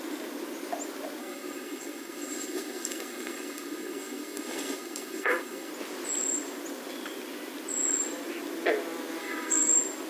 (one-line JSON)
{"title": "Mikisew Provincial Park, Ontario, Canada - Beaver pond ambience", "date": "2016-07-20 20:30:00", "description": "Pond ambience including several beaver tail warning slaps. Frogs interject. A sawyer beetle larva is chewing away on a log nearby. Telinga stereo parabolic microphone with Tascam DR-680mkII recorder.", "latitude": "45.82", "longitude": "-79.52", "altitude": "369", "timezone": "America/Toronto"}